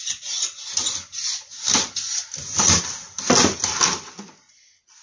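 Kitchen knife cutting a fish fillet away from its backbone on a plastic cutting board: a run of irregular scraping, cutting strokes that stop about four and a half seconds in.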